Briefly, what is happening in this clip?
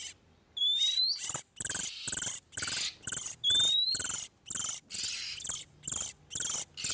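Oriental magpie-robins calling, male and female in breeding condition.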